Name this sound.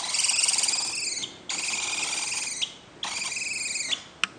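barn owl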